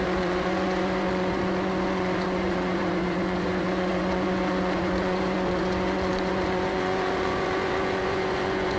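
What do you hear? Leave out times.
Motorcycle engine running at a steady motorway cruising speed over wind and road noise.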